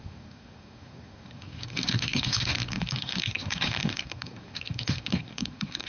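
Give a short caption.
A red-backed two-forked stag beetle and a Palawan giant stag beetle grappling on cork bark: dry scratching of claws on the bark and clicks of their hard shells and mandibles knocking, in bursts, with a few sharper clicks among them.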